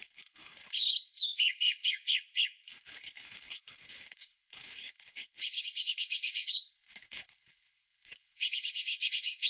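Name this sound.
leafbird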